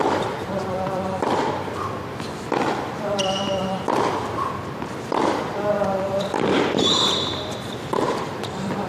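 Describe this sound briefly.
A long hard-court tennis rally.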